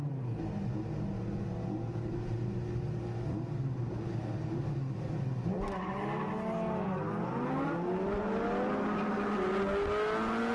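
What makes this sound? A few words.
car engine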